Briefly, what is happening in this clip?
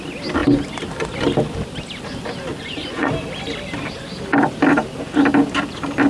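Squirrel feeding on a wooden board: scattered small clicks and crunches of gnawing and handling food.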